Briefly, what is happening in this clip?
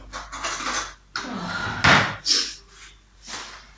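A kitchen cabinet being opened and rummaged in: a string of short knocks and rattles.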